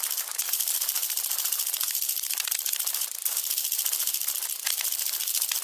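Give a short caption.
Handling noise from a camera jostled while running: a steady high hiss of rubbing against the microphone with irregular sharp clicks and rattles.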